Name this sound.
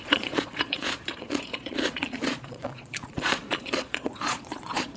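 chewing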